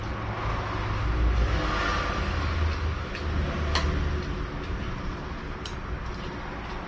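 Fork and spoon clicking against a plate while eating, a few sharp clinks, the clearest about three and a half seconds in, over a low steady hum.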